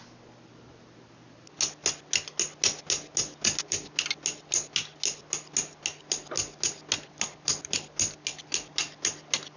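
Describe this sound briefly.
Hobby side cutters snipping plastic model-kit parts off the runner.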